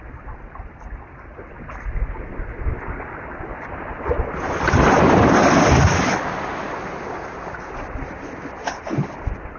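Sea waves washing against shore rocks. About halfway through, one larger wave surges and breaks over them, the loudest moment, rising and falling away within about two seconds.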